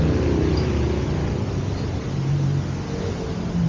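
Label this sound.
car engine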